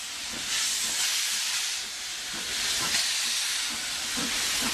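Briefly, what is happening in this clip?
Beyer-Peacock 2-4-0T steam tank locomotive no.11 "Maitland" hissing steam at low speed, with steam blowing beside its wheels.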